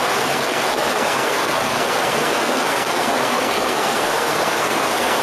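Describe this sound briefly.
Shallow mountain creek rushing and splashing over stones and small cascades, a steady, even water noise that does not change.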